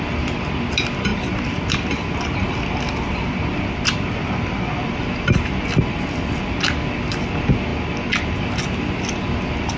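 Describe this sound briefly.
A person eating fried adobo: chewing with scattered sharp clicks and smacks.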